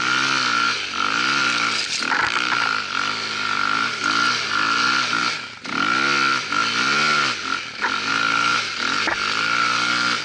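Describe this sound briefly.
Dirt bike engine revving up and down again and again, hard under load in deep snow, dipping briefly a few times, with a steady high whine running over it.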